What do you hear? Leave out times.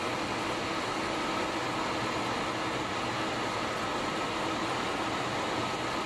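Steady jet engine and airflow drone inside a MiG-31 interceptor's cockpit.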